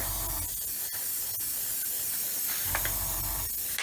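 Gravity-feed airbrush spraying paint, a steady hiss of air and atomised paint that cuts off suddenly at the end as the trigger is released.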